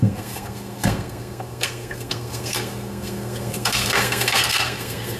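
Light metallic clicks and knocks from handling a car stereo head unit and its metal mounting sleeve, with one sharper knock about a second in and a quick run of rattling clicks about four seconds in.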